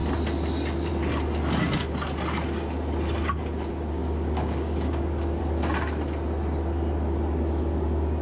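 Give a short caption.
Bobcat E26 mini excavator's diesel engine running steadily at high speed, with scattered sharp knocks.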